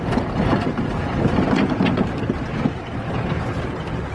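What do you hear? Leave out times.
Pickup truck driving on a gravel road: continuous road noise scattered with short knocks from stones and gravel.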